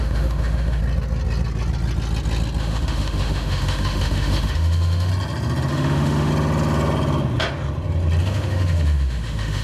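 A 1970s Pontiac Firebird drag car's engine idling roughly, then revved and held up for a few seconds about halfway through as the car climbs the ramps onto a trailer, before dropping back to idle. There is a single sharp knock near the top of the rev.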